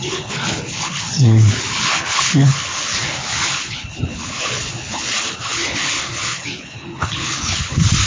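A cloth rag with used oil on it rubbing and wiping over a Yamaha Sniper 150's rear swingarm area and exhaust muffler, a steady scrubbing noise. A person's voice gives two brief murmurs about one and a half and nearly two and a half seconds in.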